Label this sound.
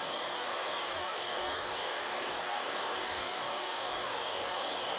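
mitre saw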